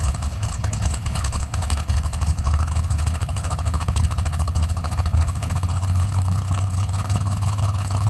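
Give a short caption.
Dirt drag truck's race engine with open zoomie-style exhaust stacks idling.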